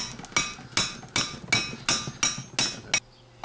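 Hammer striking a metal seal driver to tap a grease seal into a disc brake rotor hub: about ten sharp, ringing metal blows at a steady rate of nearly three a second, stopping about three seconds in.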